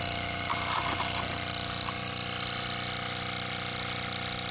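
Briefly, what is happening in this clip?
Homemade Adams-type linear motor driving the glass piston of a DIY Stirling heat pump, running with a steady mechanical hum made of several held tones.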